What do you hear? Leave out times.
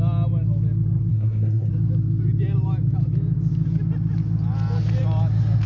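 Holden VY Commodore wagon's LS1 V8 running steadily at a constant speed right after a burnout.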